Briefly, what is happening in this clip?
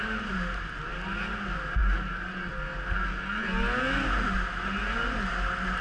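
Snowmobile engine running under load through deep snow, its pitch rising and falling again and again as the throttle is worked. A few short low thumps stand out.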